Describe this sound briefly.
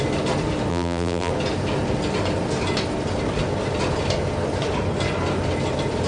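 Metal lathe running under power, its gears clattering steadily over a hum.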